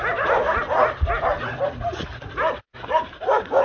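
Several dogs barking and yipping at once, short overlapping barks several times a second, with a brief break in the sound a little before three seconds in.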